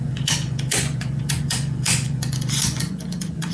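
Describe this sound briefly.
Slide dimmer switches on a wall plate clicking as they are worked, a dozen or so sharp clicks at uneven intervals.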